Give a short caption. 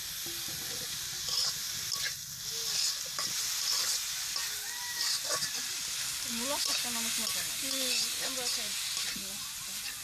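Leafy greens and onion sizzling steadily in a black metal wok while a metal spatula stirs and scrapes through them. Sharp clinks of the spatula striking the pan come a few times.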